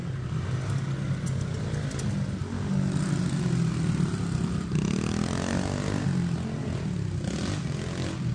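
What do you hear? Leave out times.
Dirt bike engines running and revving on a dirt track, the pitch rising and falling as the bikes ride.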